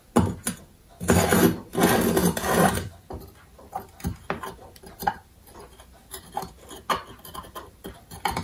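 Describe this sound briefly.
Small metal work at a wooden bench: a fine steel pin and wire scratching, clicking and rubbing against a pocket-watch case ring and its hinge knuckles, as the hinge is pinned.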